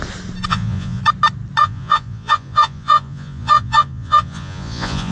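Nokta Simplex Ultra metal detector giving a string of about a dozen short, mid-pitched target beeps, singly and in quick pairs, as the coil is swept back and forth over a freshly dug hole. The signal shows the target is still down in the ground.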